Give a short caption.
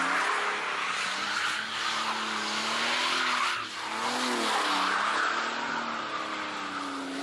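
1986 Pontiac Fiero GT kit car doing donuts on wet asphalt: tires squealing and skidding while the engine revs up and down again and again.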